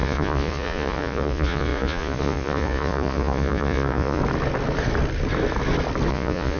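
Mountain bike ridden over muddy, rooty singletrack: a steady rumble of tyres on dirt, with frequent small rattles and knocks from the bike as it goes over bumps.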